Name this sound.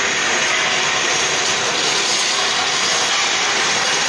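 factory machinery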